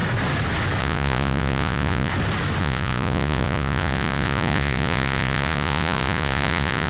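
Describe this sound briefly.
Hurricane-force wind and driving rain buffeting a webcam's microphone.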